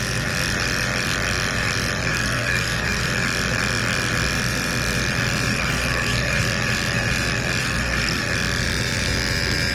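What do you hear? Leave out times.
Electric hair trimmer running with a steady buzz as it is drawn through the hair at the side of the head.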